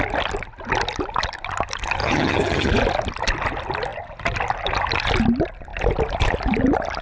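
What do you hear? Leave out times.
Swift river water rushing and bubbling around a submerged camera, with scattered sharp knocks.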